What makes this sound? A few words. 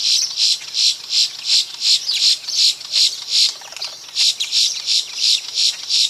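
insect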